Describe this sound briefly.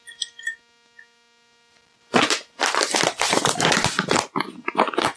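Lime halves squeezed in a hand-held citrus press over a metal cocktail shaker: wet squelches and drips, with single sharp clicks of the press.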